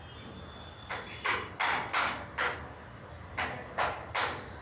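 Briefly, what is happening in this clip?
Hand claps: a series of sharp claps in uneven groups of two to five.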